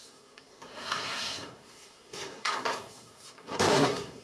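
Handling noises as an old shop dust collection setup is taken apart: a corrugated plastic vacuum hose rustles as it is pulled free, then a few clicks and a louder knock of plastic parts near the end.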